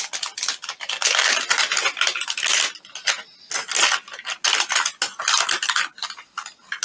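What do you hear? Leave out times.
Plastic MRE ration packets being cut and torn open and handled, with crinkling and rustling of the packaging and small clicks and knocks of a knife and items against a metal tray.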